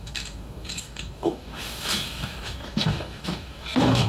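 A heavy metal cylinder weight being unhooked from a weight hanging on a coil spring and carried off: a few light metallic clinks and taps, then one heavy clunk about four seconds in.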